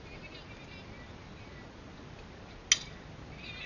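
A softball bat striking a pitched ball: one sharp crack about three seconds in. Spectators' high-pitched shouts rise right after it.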